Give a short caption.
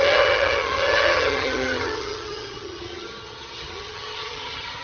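7-inch FPV quadcopter with T-Motor F90 2806.5 1500Kv motors and Gemfan 7035 props.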